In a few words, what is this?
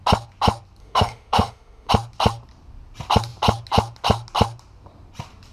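airsoft gun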